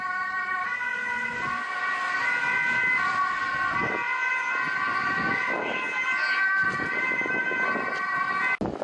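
Ambulance siren sounding continuously, its pitch shifting in steps, then stopping abruptly about eight and a half seconds in.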